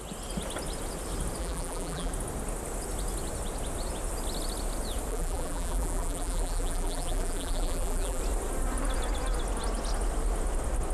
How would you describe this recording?
Arribas de Sao Joao, rio Douro. Mapa Sonoro do rio Douro. Cliffs in the Douro. Douro River Sound Map